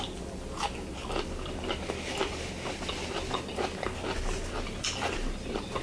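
A man chewing a mouthful of asparagus spears, with irregular crunches and mouth clicks.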